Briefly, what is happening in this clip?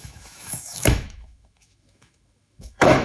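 Cardboard product box for an Apple Magic Keyboard being handled and opened by hand: a string of knocks and thunks of the box against hands and table, with rustling and scraping of the card between them and a few short pauses.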